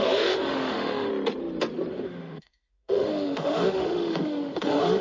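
Car engines being revved hard, the revs rising and falling over and over, with sharp exhaust pops and cracks as the throttle closes. The sound breaks off for a moment about two and a half seconds in, and then a Nissan 370Z's V6 revs and pops the same way.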